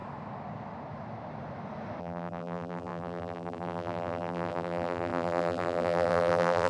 Soundscapes > Urban
Cars and trucks passing by on a wet highway. Low to moderate traffic.